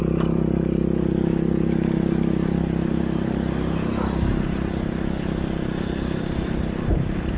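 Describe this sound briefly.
A motor vehicle engine running steadily with road noise.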